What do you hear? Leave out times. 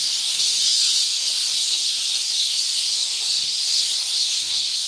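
Dense chorus of cicadas buzzing in summer woodland, a steady high-pitched drone.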